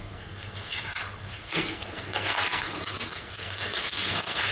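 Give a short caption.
Thin plastic wrapping crinkling and tearing as gloved hands pull it off a desk lamp's round head.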